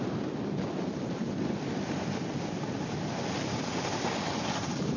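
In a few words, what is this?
wind noise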